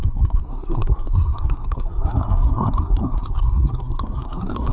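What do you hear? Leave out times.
Muffled rumbling water noise picked up by a camera held underwater: a continuous dull wash of moving water with fine crackle, heard with the highs cut off.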